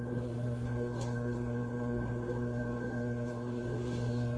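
Electric potter's wheel motor humming steadily as the wheel turns, with a few faint ticks and soft rubbing as a sponge on a stick mops water out of the pot.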